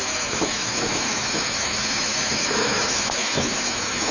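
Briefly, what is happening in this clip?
Aerosol spray can let off in one long unbroken burst: a steady high hiss, with a few faint ticks.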